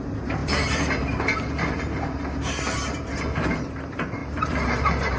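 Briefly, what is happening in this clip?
Komatsu PC130 crawler excavator's diesel engine running steadily under hydraulic load as the boom drives the bucket down and tips the machine up onto one track. Irregular metallic clanks and creaks from the tracks and undercarriage come over the engine, with a few sharper knocks.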